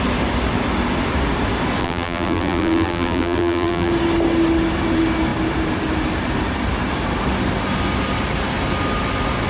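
ÖBB Nightjet passenger train rolling past along the platform: a steady rumble of carriage wheels on the rails, with a faint hum that rises in the middle and fades away.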